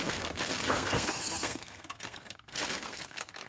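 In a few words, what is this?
plastic bag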